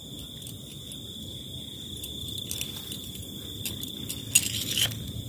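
Insects chirring steadily and high-pitched, with scattered light clicks and a short burst of rustling noise a little under four and a half seconds in.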